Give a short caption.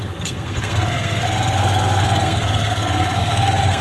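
Tricycle's motorcycle engine running as it rides, heard from inside the sidecar.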